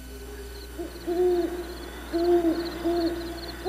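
About four short hooting calls from an animal, each a steady mid-pitched note, coming roughly once a second, with a faint high chirping repeating behind them.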